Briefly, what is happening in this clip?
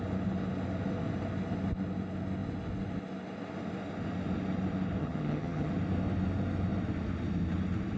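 Kubota DC70 rice combine harvester running steadily as it cuts and threshes rice in the field, a continuous deep engine hum with the machine's mechanical noise over it.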